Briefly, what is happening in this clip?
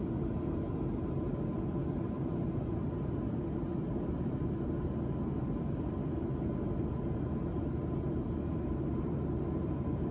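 Steady cabin noise of a Boeing 737-900 in cruise, heard from a window seat over the wing: the constant rush of airflow and the drone of its CFM56-7B turbofan engines, with a thin steady whine running through it.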